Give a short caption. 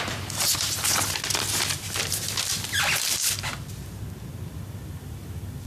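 Paper rustling as sheets are handled and leafed through, with light crackles and clicks.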